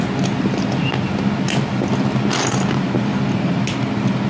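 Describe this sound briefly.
Plastic Lego bricks clicking and clattering against a wooden floor and each other as pieces are picked up and snapped together.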